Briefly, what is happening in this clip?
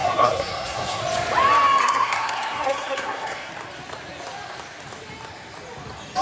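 Live basketball game sound on a hardwood court: a ball dribbling, sneakers squeaking in short sharp bursts, and players' voices calling out.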